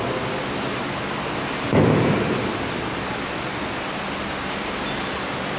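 Steady hiss of room noise, with one sharp thump about two seconds in that fades out with a short echo.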